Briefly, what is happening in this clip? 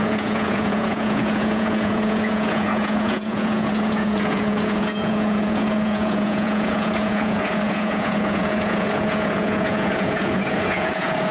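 A Mitsubishi Fuso dump truck's diesel engine running under load as its body tips.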